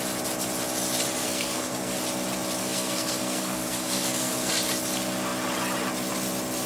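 Sisun portable 12-volt pressure washer running: its electric pump hums on one steady tone while the spray jet hisses against caked mud on a pickup's wheel arch.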